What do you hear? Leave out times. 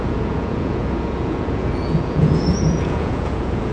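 Inside an MBTA Blue Line Type 4 subway car: the steady running noise of the train.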